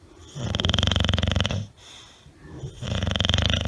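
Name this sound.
dog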